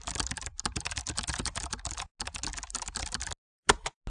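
Computer keyboard typing: a fast, dense run of keystroke clicks with two short breaks, stopping shortly before the end, followed by a single last click.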